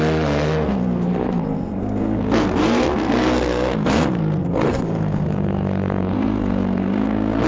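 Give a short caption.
Motocross dirt bike engine revving hard and dropping off, over and over, as the rider accelerates and backs off through the turns. Its pitch climbs and falls several times.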